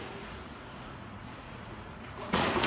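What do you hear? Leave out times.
Boxing gloves landing punches in sparring.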